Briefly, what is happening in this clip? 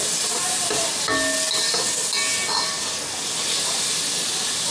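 Chopped tomatoes and onions sizzling in hot oil in a rice cooker's metal inner pot, with a spatula stirring and knocking against the pot.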